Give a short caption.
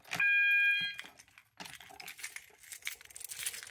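Rattling and clicking of a clear plastic pull-station cover and a Notifier BNG-1TS pull station being handled and opened with a key, metal and plastic knocking and keys jangling.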